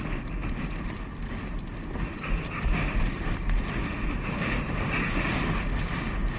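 Steady wind rumble on the microphone of a camera riding on a moving horse, with a few dull thumps about three seconds in.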